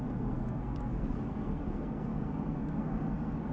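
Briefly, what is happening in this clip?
Road noise inside a moving car: a steady low rumble of engine and tyres.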